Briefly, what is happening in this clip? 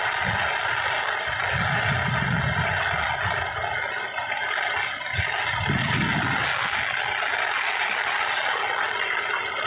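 Muddy floodwater rushing in a rain-swollen stream.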